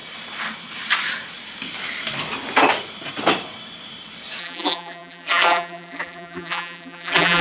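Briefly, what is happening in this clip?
Kitchen knife cutting vegetables on a cutting board: irregular sharp knocks of the blade against the board.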